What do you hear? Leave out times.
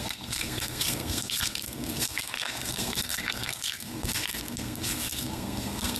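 Reformed gym chalk being crushed by hand: a dense run of crisp crunching and crumbling crackles.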